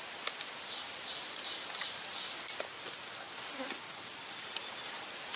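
Steady high-pitched insect chorus droning in the forest canopy. Two sharp clicks cut through it, a small one just under one and a half seconds in and a louder one about two and a half seconds in.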